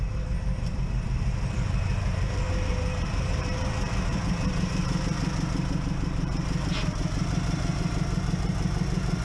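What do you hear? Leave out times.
Truck engine running steadily while its hydraulic hoist works the full scrap-metal bin.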